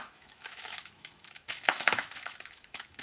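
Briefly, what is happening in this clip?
Foil-wrapped chocolate Saint Nicholas figure crinkling and cracking as it is crushed and ground flat under a sneaker sole.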